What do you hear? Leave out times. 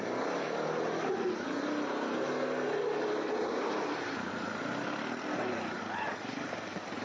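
An old ATV (four-wheeler) engine revving up and easing off as it circles on wet pavement, its pitch rising and falling repeatedly.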